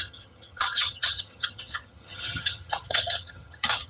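Irregular small clicks and scrapes of the plastic barrel parts of a Canon EF 50mm f/1.4 lens, handled in gloved hands as the focusing-ring assembly is mated to its gear reducer.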